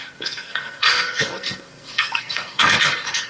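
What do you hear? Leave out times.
Kittens playing on a hard floor: irregular scratches, knocks and clatters of paws and plastic toys, with a faint steady hum underneath.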